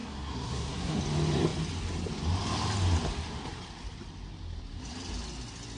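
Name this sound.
car engine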